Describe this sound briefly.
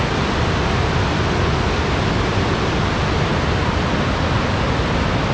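Waterfall on a river: a loud, steady rush of white water pouring over wide rock ledges.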